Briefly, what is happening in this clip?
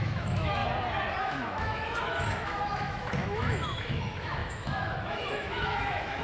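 Basketball being played on a gym court: the ball bouncing on the floor, shoes squeaking in short high chirps, and players and spectators calling out indistinctly.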